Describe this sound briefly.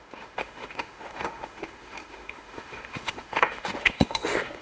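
Close-miked eating of pig's head meat: many wet mouth clicks and smacks from chewing.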